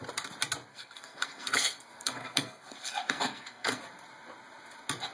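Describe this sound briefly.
Irregular plastic clicking and tapping of a Roborovski dwarf hamster scrabbling inside a plastic exercise ball that sits in a holder on top of its cage. The hamster is too small to turn the ball, so it slides and scrabbles instead of rolling.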